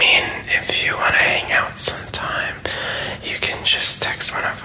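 A person whispering faintly, in short broken phrases.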